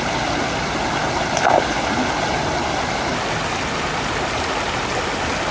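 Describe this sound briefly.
Shallow stream flowing steadily, broken by a few short sharp sounds.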